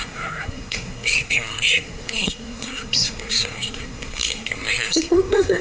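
Blue budgerigar chattering: a run of short, high chirps and squawks, with lower, voice-like warbling near the end.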